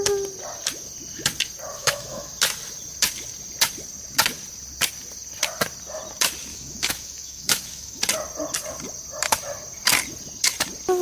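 A series of sharp knocks or strikes, about two a second, their loudness varying, over a steady high-pitched hum. A baby gives brief whimpers at the start and again near the end.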